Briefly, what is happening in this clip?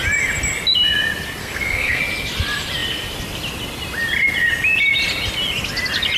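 Several songbirds singing at once: overlapping quick chirps, whistles and short falling trills.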